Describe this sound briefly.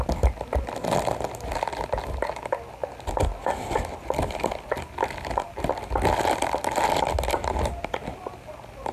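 Close-miked crunching and crinkling, ASMR-style.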